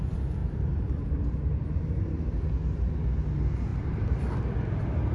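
Steady low outdoor rumble with a faint hum, no distinct events.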